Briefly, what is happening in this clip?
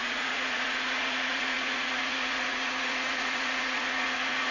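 Electric heat gun switched on.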